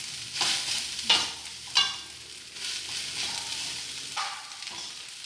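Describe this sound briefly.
Turmeric fried rice sizzling in a metal wok while a metal spatula stirs and scrapes it, with sharp clanks of the spatula against the wok at intervals.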